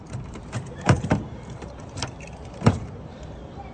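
A few sharp clicks and knocks: a pair about a second in and the loudest near three seconds, from a car's door handle and latch being worked as the door is opened.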